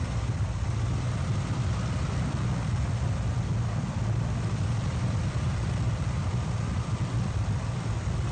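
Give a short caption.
A biplane's piston engine and propeller droning steadily in cruise flight, with wind rushing past the open airframe.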